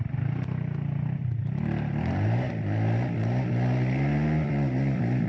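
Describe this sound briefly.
Trail motorcycle engine revving hard and repeatedly.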